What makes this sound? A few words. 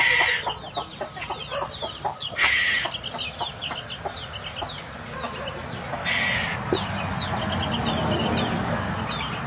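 myna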